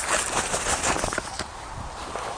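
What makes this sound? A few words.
leaves rustling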